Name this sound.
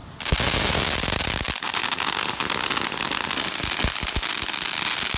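firework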